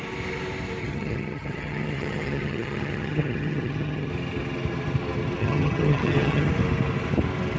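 Wind gusting against a phone microphone: low, uneven rumbling that starts about three and a half seconds in and grows stronger, with a couple of light knocks. Under it runs a steady motor hum.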